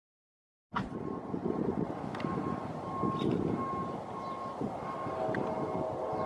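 Silence for about a second, then a steady outdoor background rumble, like distant traffic, with a faint steady high whine over it and a few faint clicks.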